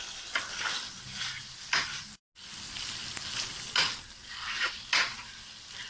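A spatula stirs frying chicken and peppers in a wok over a faint sizzle, with about five sharp clacks as it knocks against the pan. The sound drops out for a moment about two and a half seconds in.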